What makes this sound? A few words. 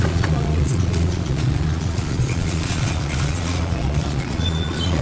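traffic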